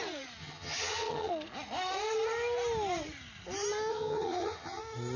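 Reds R5T nitro engine in a 1/8-scale Losi 8ight-T 3.0 truggy, revving up and dropping off about five times as the throttle is opened and closed around the track. The engine is tuned on the rich side but pulls smoothly.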